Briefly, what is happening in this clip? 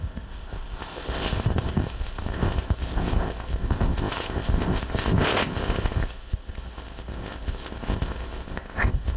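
Footsteps and brushing through forest undergrowth and leaf litter as a person and a dog move downhill on foot.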